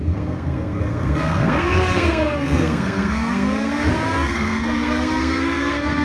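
Two drag-racing sport motorcycles, a Suzuki Hayabusa and a Honda CBR1000, both inline-fours, launching from the start line about half a second in. The engines rev hard up through the gears, their pitch climbing and then dropping at each shift as the bikes pull away.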